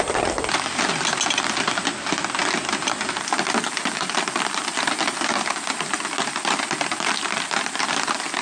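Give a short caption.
Rain pattering steadily, a dense irregular ticking of drops.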